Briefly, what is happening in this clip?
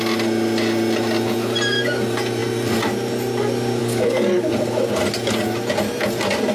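Backhoe loader's diesel engine running steadily under hydraulic load, heard from inside the cab, with scattered knocks and clanks as the digging arm and bucket are worked.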